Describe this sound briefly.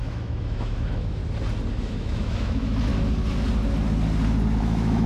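Wind buffeting the microphone over rushing water as a wooden motor launch passes close by, its wake splashing.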